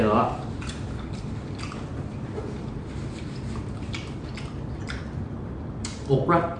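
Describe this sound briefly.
People eating a seafood boil with their fingers: chewing and many small, sharp clicks of food and tableware, over a steady low room hum.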